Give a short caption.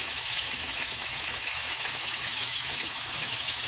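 Longganisa sausages sizzling steadily as they fry in a pan, with a few light clicks of tongs and a spatula against the pan.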